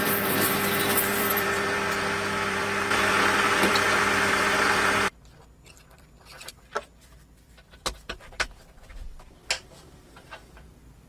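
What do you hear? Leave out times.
A small lathe turns a white plastic part.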